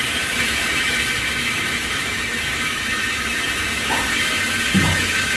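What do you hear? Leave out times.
Steady hiss of nitrogen gas blowing through an air-conditioner outdoor unit's copper piping, a purge that pushes R141b flushing solvent and burnt-compressor residue out into a plastic bottle. A few light knocks.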